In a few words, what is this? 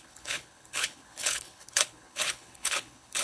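pepper mill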